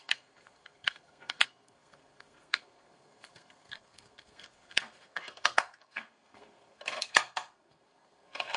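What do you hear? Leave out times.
Quick, irregular plastic clicks and clatter from hands handling a plastic RC toy car: a screwdriver working the chassis screws and AA batteries pushed into the spring contacts of the battery compartment.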